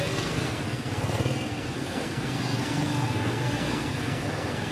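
Small motorcycle engine running steadily at low speed, with the general noise of other motorbikes and traffic in a narrow street.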